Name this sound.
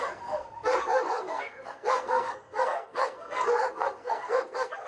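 dogs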